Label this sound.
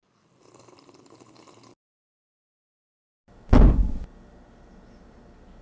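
bang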